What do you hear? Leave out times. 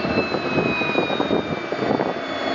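WDP4D locomotive's EMD 16-710 two-stroke V16 diesel engine running after its startup.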